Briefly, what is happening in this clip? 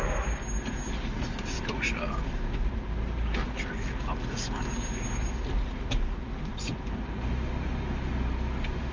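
2021 Ford Bronco engine running at low crawling speed, a steady low rumble, with scattered knocks as the truck climbs over rock.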